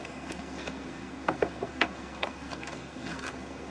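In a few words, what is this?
box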